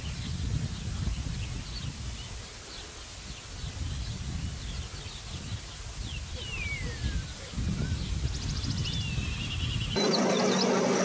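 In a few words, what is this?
birds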